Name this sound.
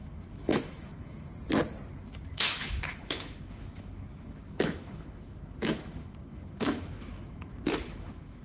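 slime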